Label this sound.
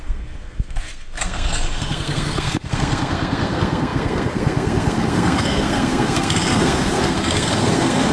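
go-kart engine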